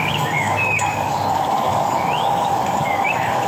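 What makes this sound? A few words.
bird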